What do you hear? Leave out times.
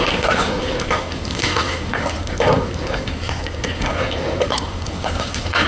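A Doberman chewing and tearing at a whole raw turkey: wet chewing with irregular sharp clicks and cracks.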